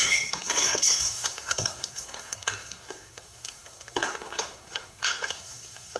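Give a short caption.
Knocks and clatter of metal parts and tools being handled on a workbench.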